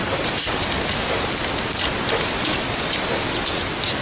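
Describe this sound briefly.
Folded paper units of a 3D origami model being handled and pushed into place: light paper rustling with scattered small clicks and ticks.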